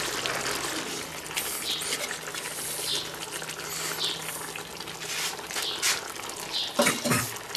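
Creamy mushroom sauce simmering and bubbling in a cast-iron skillet on a gas side burner while a wooden spoon stirs it. A brief louder sound comes about seven seconds in.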